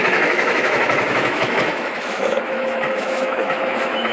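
Steady mechanical street noise, even in level. A faint held tone comes in near the middle for about two seconds.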